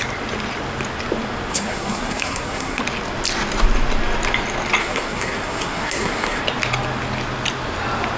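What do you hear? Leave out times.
Close chewing of a crispy-battered fried chicken drumstick, with small crisp crunches of the coating scattered throughout.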